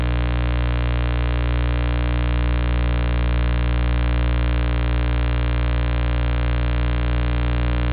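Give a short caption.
Steady electrical hum with a buzz of many overtones, unchanging throughout.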